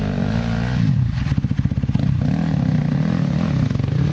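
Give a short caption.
Enduro dirt bike engine running at low speed, revving up and down unevenly over and over as it is worked through rough ground, with a few brief drops in revs.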